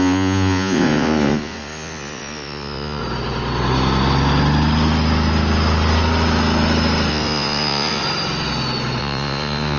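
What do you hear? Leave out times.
Vintage diesel semi trucks running and pulling away, their engine note stepping up and down through the gears.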